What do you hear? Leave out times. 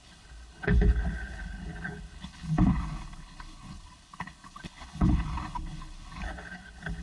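Paddle strokes from an open canoe.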